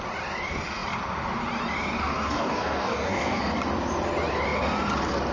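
Fisher-Price toy RC buggy driving in its high-speed gear: its small battery-powered electric motor whines, rising and falling in pitch every second or so, over the noise of its wheels rolling across wooden deck boards.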